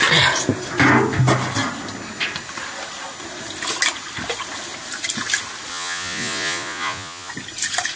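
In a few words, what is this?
rice washing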